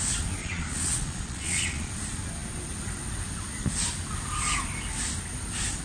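Outdoor ambience: a steady high-pitched whine with short high chirps repeating about once a second, over a low rumble. There is a single sharp click about three and a half seconds in.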